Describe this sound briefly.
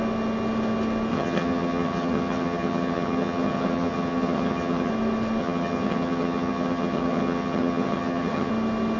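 A steady hum made of several constant tones, the lowest one the strongest, over a faint hiss.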